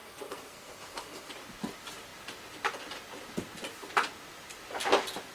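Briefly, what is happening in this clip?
Irregular clicks, knocks and rustles of a power cord being unwound by hand from the cord hooks of a small Eureka upright vacuum cleaner, the cord and plug tapping against its plastic body and the floor. The vacuum's motor is not running.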